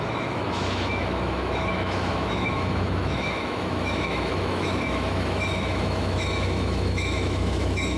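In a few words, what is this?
train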